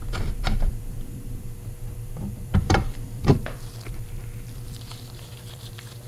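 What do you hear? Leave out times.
Scattered light metallic clicks and taps of small parts being handled and fitted: oiled pivot pins going into the shift linkage of a VW 02J-family manual transmission case.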